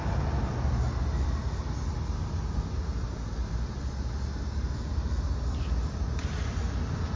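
Steady low background rumble of the kind distant traffic makes, with a faint hiss over it; a brighter hiss comes in suddenly about two-thirds of the way through.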